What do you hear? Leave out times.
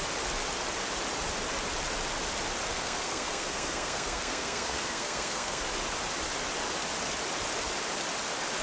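Steady rain, an even hiss, with low rolling rumbles of thunder under it.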